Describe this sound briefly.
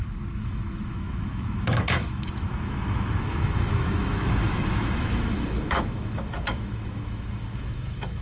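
An engine running steadily at low speed, with a few sharp metal clinks and knocks as hose fittings are handled.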